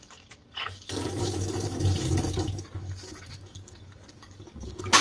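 Water gushing out of a water-filled nano tape balloon and splashing into a stainless steel sink. There are two loud surges, one starting about a second in and one near the end.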